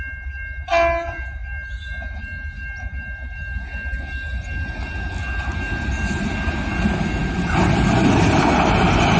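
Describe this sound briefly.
Level-crossing warning bell ringing steadily in even pulses.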